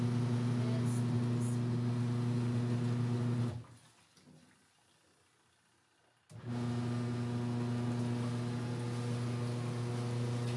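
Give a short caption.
Sharp twin-tub washing machine's wash motor running with a steady hum while the clothes slosh in the water.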